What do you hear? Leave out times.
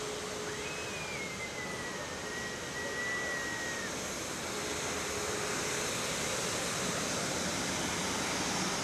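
Wide-body jet airliner's engines running at high power close by.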